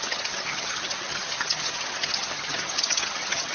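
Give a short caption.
Steady rain falling into a shallow puddle on grass: an even hiss of many small drop ticks on the water, with an occasional louder single drop.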